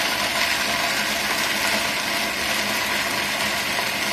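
Vitamix blender running at a steady speed, chopping dry roasted peanuts into coarse pieces.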